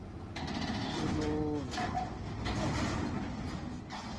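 Crawler excavator's steel tracks clanking and scraping as the machine slips off the edge of a lowboy trailer, with its diesel engine running underneath. The clatter comes in about half a second in and is a rapid run of clicks and knocks.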